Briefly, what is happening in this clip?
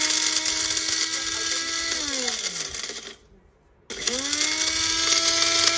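Wonderchef Nutri-blend Smart mixer grinder's motor grinding dry spices such as bay leaves into powder, with a high whine and a hiss of grinding.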